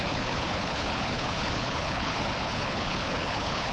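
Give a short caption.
Steady, unbroken rush of floodwater discharging from a concrete arch dam's spillway and crashing into the river below.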